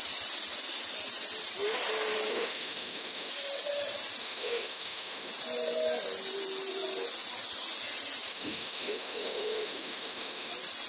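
Waterfall rushing as a steady hiss, with faint singing of slow held notes underneath.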